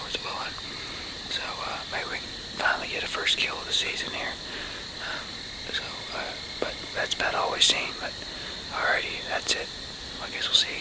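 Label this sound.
whispering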